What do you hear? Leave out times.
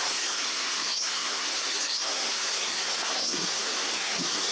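Steady outdoor hiss, with about a dozen short, high chirps scattered through it, several rising in pitch, and a few soft low thumps.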